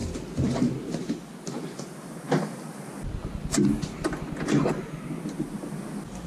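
Front door being unlocked and opened: several sharp metallic clicks and clacks from the deadbolt and lever handle, the loudest a little past halfway.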